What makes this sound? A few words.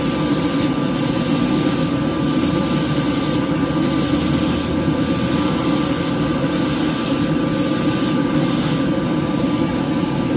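airbrush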